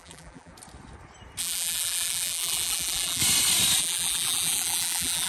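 Saker 4-inch cordless electric mini chainsaw starting suddenly about one and a half seconds in and running steadily as its chain cuts through a thin pine trunk at ground level.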